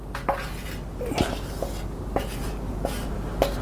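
Scattered light metallic taps and clicks, about a dozen, irregularly spaced, from a hand-shaped metal panel being handled and touched at its edge.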